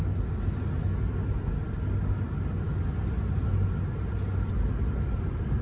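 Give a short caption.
Steady low vehicle rumble, heard from inside a car.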